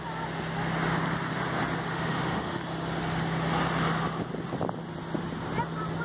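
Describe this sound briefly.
A steady low motor drone with wind noise on the microphone, and voices of people nearby now and then.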